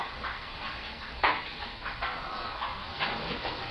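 Small, irregular clicks and taps from makeup being handled and applied, about a dozen spread across the few seconds.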